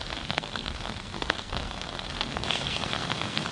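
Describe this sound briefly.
Steady rain falling on a shallow stream and the grass along its banks.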